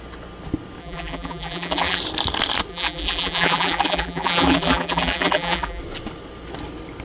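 Foil wrapper of a 2021-22 Donruss basketball card pack being torn open by hand, crinkling and crackling. It starts about two seconds in and runs for about three and a half seconds.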